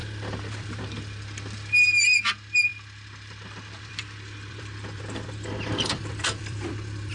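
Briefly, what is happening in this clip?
Clicks and knocks of a teardrop caravan's corner steadies being wound up by hand.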